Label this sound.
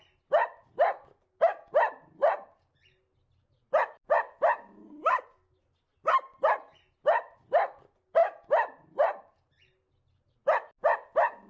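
dog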